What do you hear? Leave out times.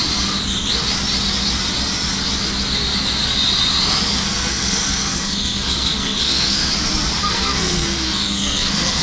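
Small indoor quadcopter's motors whining as it flies, the high pitch continually wavering up and down as the throttle and motor speeds change.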